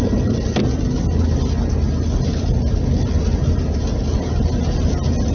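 Inside a car driving on a wet road in heavy rain: steady low rumble of engine and tyres under an even hiss, with one sharp click about a second in.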